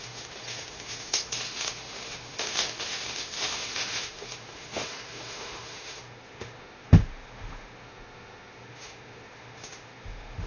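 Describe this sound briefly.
Trading-card packaging being torn open and crinkled.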